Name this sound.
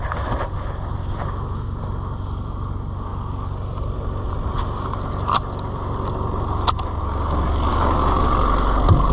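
car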